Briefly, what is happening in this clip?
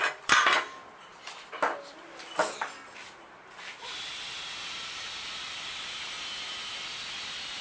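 A few sharp knocks and clatters of hard parts being handled.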